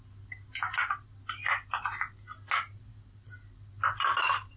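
A spatula scraping and tapping gram flour out of a small bowl into a mixing bowl of crushed dry noodles: a string of short scrapes and taps in separate clusters, the loudest near the end.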